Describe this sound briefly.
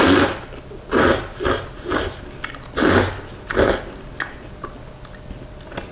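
Instant ramyeon noodles being slurped and chewed.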